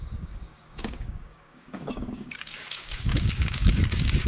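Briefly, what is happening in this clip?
Paper stencil handled and pressed flat.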